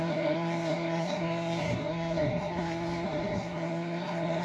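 Kärcher K5 electric pressure washer running steadily under load, a constant hum from its motor and pump, with the hiss of the foam cannon spraying soap foam.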